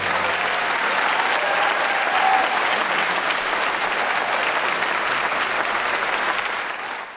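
Audience applauding steadily, then tapering and cutting off abruptly near the end.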